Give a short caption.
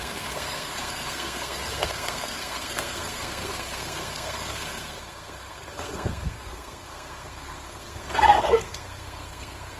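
Off-road pickup crawling slowly over rocks in a muddy creek bed: a low engine hum under trickling water.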